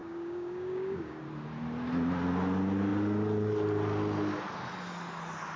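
Ferrari 488's twin-turbo V8 accelerating past with its pitch climbing under throttle, after a short dip about a second in. It is loudest in the middle, then falls away suddenly about three-quarters of the way through as the revs drop.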